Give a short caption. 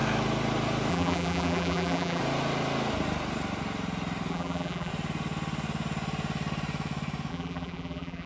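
Woodland Mills HM130 MAX portable band sawmill with its gas engine running steadily.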